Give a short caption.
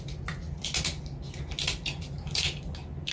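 Kitchen scissors cutting through the hard shell of an Alaskan king crab leg: a run of sharp crunching snips and cracks, about nine of them.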